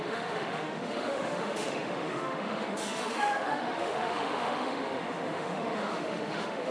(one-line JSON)
{"title": "Muhlenberg College, West Chew Street, Allentown, PA, USA - Dining hall at 7pm", "date": "2014-12-04 19:00:00", "description": "recording taken in the dining hall at 7pm, the peak time to get dinner", "latitude": "40.60", "longitude": "-75.51", "altitude": "117", "timezone": "America/New_York"}